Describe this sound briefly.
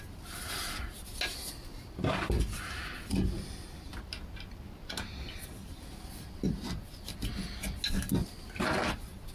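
Hands working a plastic pipe adaptor and its metal fitting: scattered clicks, taps and rubbing as the bolt and nut are fitted and turned with a small spanner.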